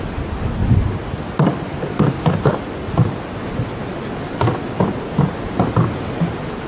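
A horse's hooves knocking on the boards of a hollow wooden bridge platform as it steps on and walks along it. A run of sharp knocks comes about one and a half to three and a half seconds in, then another irregular run of lighter knocks from about four and a half to six and a half seconds.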